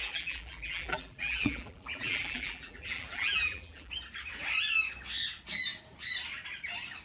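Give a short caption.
Several parrots squawking and chirping in short, rapid calls that overlap one another.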